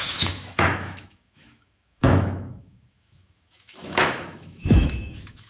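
A run of about five sharp thuds, spaced a second or so apart, each dying away; the first and fourth are led in by a rising swish.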